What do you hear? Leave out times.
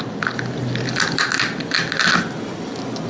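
Crunching of a bite into a whole raw cauliflower head.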